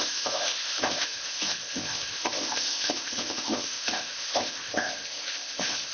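Diced ham, hotdog and mixed vegetables sizzling in oil in a non-stick frying pan, under a steady hiss, while a plastic spatula scrapes and knocks against the pan in quick, irregular stirring strokes, about two or three a second.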